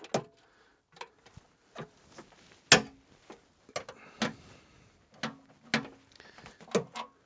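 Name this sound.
hand tools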